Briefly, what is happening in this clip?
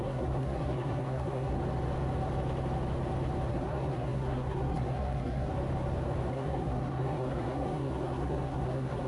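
Steady cab-interior noise of a semi-truck cruising at highway speed: a continuous low engine drone with a few steady held tones over road and tyre noise.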